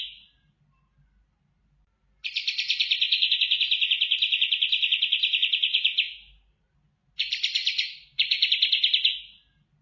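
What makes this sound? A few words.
songbird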